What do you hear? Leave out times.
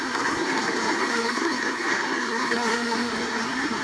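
Blendtec countertop blender running its Smoothie cycle, blending milk, ice cubes and strawberries into a shake. The motor runs loud and steady.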